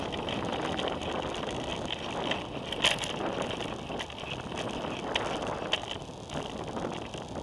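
Ride noise from a bicycle-mounted camera: wind on the microphone and tyre and road noise, with street traffic behind it. A few sharp clicks break through, the loudest about three seconds in.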